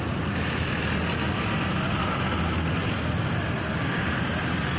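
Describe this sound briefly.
Massey Ferguson tractor's diesel engine running with a steady low rumble.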